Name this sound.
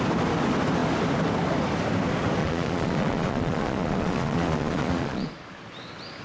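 waves, bird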